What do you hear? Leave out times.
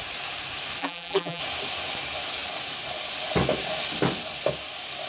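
Freshly added chopped onions sizzling in hot oil in a frying pan, stirred with a wooden spatula that knocks against the pan several times.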